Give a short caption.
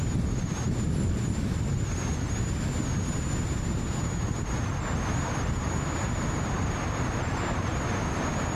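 Wind and road noise on an action camera mounted on the outside of a moving car: a loud, steady rush, heaviest in the low end, with a thin high whine wavering above it.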